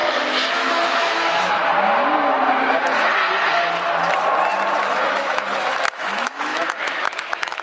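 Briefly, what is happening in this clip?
Drift cars on track: engines revving up and down in repeated sweeps, with tyre squeal and skidding under the engine noise.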